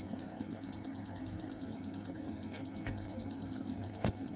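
A cricket chirping in a steady high-pitched trill of about ten pulses a second, with one sharp click a little after four seconds in.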